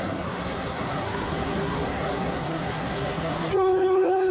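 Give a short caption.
Semi trucks driving past with their diesel engines running, while drivers blow truck-mounted train horns in three loud chord blasts, the last one shorter.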